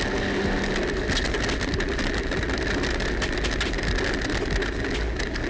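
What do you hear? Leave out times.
Polaris RZR side-by-side driving along a rough forest trail: steady engine and drivetrain noise with a steady high whine, and frequent short clicks and knocks as it rolls over the uneven ground.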